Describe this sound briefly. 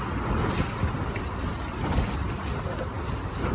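Tent floor and inner-tent fabric rustling as a person shifts and crawls across it on hands and knees, over a steady low rumble.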